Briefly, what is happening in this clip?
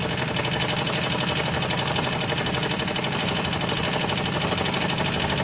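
Wilesco D16el model steam engine running at speed, with a fast, even mechanical rhythm.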